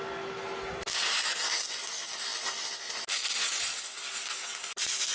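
Electric welding arc on steel plate, crackling and hissing as a bead is laid. It strikes about half a second in and breaks off briefly twice, after a steady hum.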